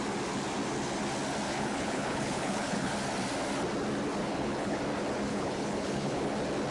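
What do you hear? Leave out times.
Saab 340 twin turboprop engines running steadily as the airliner taxis, with an even propeller drone.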